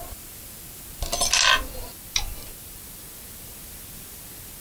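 Small clicks and a short scraping rustle from soldering tools being handled on a workbench: a brief rustle about one and a half seconds in, then a single click.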